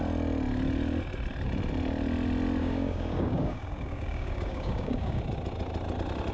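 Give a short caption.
KTM 300 XC-W TPI's fuel-injected single-cylinder two-stroke engine being ridden, its revs rising and falling over and over with the throttle, with brief drops where the throttle is shut.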